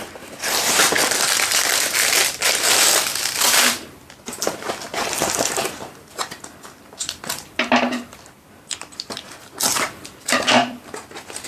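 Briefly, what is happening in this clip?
Cardboard boxes and plastic bags being handled and unpacked: irregular crinkling and rustling, with a few sharper knocks.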